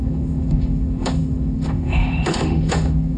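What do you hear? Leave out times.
Irregular metallic clicks and taps of an open-end wrench working the brass nut of a braided stainless water supply line, snugging it onto a refrigerator's water inlet valve, over a steady low hum.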